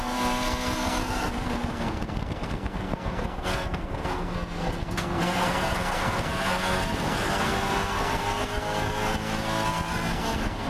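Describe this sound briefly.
Honda Civic Si touring race car's four-cylinder engine at racing speed, heard from inside the stripped cabin. Its pitch climbs repeatedly as it pulls through the gears, dropping when the driver lifts and shifts.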